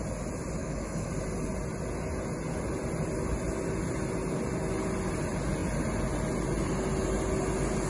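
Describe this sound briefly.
Diesel engine of a 2015 DAF LF220 sweeper truck running as the truck drives up and comes close, growing gradually louder. A steady whine sits over the engine.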